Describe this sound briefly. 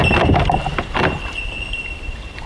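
A hooked bass splashing and thrashing at the water's surface beside a kayak as it is played on a light spinning rod.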